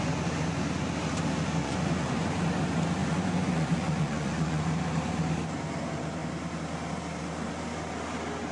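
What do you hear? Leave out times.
Steady indoor machinery hum with an even rush of air noise, like ventilation plant running.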